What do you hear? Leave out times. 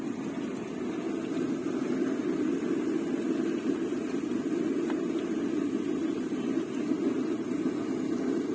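Potato fingers deep-frying in a wire basket of bubbling oil at a street fryer, under a steady low roar.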